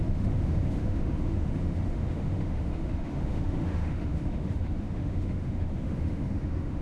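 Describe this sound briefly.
Steady road and engine noise of a vehicle driving on a highway, heard from inside.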